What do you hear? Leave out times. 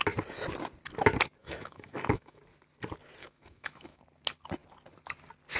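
Close-miked chewing of rice and fatty pork belly curry eaten by hand, with crisp crunches from bites of raw cucumber.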